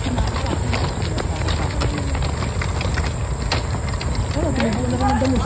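Outdoor ambience: a low steady rumble with scattered light clicks, and faint voices of people talking, clearest near the end.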